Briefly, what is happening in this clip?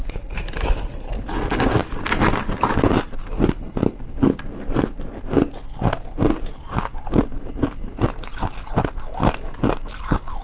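Close-miked crunching of powdery frost ice being bitten and chewed: a dense, continuous crackle of packed frost breaking between the teeth.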